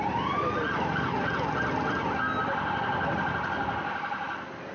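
Emergency vehicle siren: two rising wails, then a fast warbling yelp that stops near the end.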